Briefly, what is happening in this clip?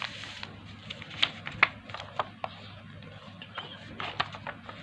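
A sheet of paper being folded and creased into a paper airplane by hand.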